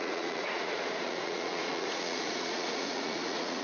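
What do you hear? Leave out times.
R68A subway train departing a station.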